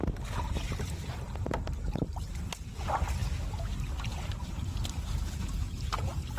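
Water splashing and trickling as a fine-mesh fishing net is lifted and gathered through shallow river water, a few short splashes standing out, with a steady low rumble of wind on the microphone underneath.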